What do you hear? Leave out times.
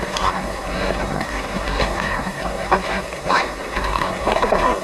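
Muffled underwater sound picked up through a GoPro's housing inside a crab pot: Dungeness crabs' legs and shells clicking and scraping against the pot's wire mesh and bait box, over a steady low rumble.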